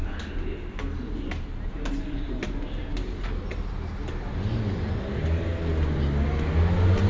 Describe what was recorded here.
Binaural recording of a walk through the underground passage below Boulevard Montparnasse. Recorded with Soundman OKM on Sony PCM D100